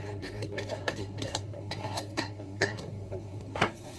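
Metal spoon clinking and scraping against the inside of a tin can while scooping out thick dulce de leche: irregular light clicks, about two or three a second, with one louder knock near the end.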